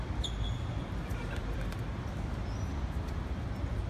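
Steady low rumble of city background noise, like distant traffic, around an outdoor football pitch. Over it come a few faint knocks and short high calls from players on the pitch.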